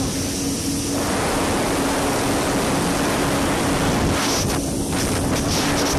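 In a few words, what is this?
jet ski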